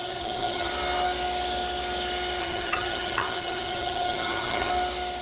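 Table saw running with a steady whine, its blade cutting through wood to make tenon cuts on table rails and stretchers. The sound builds up over the first second and dies away near the end, with two small clicks in the middle.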